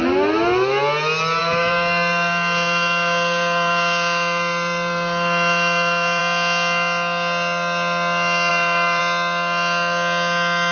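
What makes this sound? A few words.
siren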